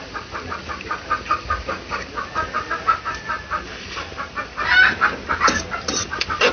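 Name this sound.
bird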